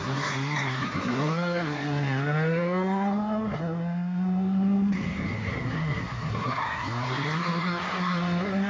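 Two rally cars in turn through a tight hairpin. Each engine's revs drop as it brakes and turns in, then climb steadily as it accelerates out, ending in a quick gear change, with tyre noise from the tarmac. The sound breaks off abruptly about four and a half seconds in, where the second car takes over.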